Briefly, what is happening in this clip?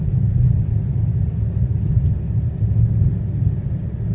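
Car driving along a snow-covered road: a steady low rumble of engine and tyres that swells a little now and then.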